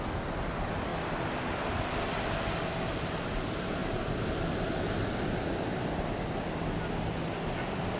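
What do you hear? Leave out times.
Surf washing and breaking on a beach, a steady rushing noise, with the engine of a speedboat running just offshore heard as a steady hum over it.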